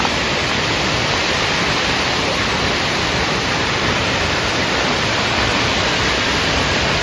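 Steady rushing noise of the Salto São Francisco, a 196 m waterfall plunging into its gorge.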